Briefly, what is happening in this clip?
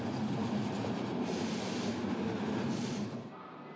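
A ZSSK class 240 electric locomotive and its coaches running past close by: a steady loud rumble of wheels on rail.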